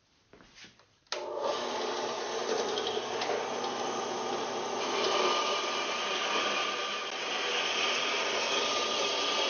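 Horizontal metal-cutting bandsaw starting suddenly about a second in and running steadily while its blade cuts through a metal round bar. It stops right at the end.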